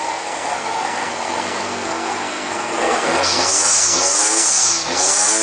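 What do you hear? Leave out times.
Champion CG430B brush cutter's small two-stroke engine on a test run after servicing: it catches and idles steadily.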